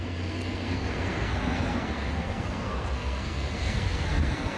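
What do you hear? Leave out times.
Road traffic passing on the street: a vehicle's rushing tyre and engine noise swells and fades.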